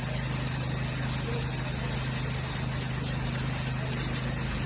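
A steady low mechanical hum, like a running motor, over faint background noise.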